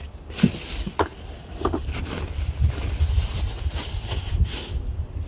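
Plastic packaging and bubble wrap rustling and crinkling as it is pulled off a boxed lawn mower, with a few sharp clicks in the first two seconds. A low rumble of wind on the microphone runs underneath.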